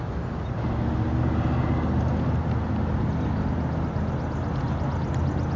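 A motor vehicle's engine running steadily with a low hum, coming in about a second in and holding over the outdoor background.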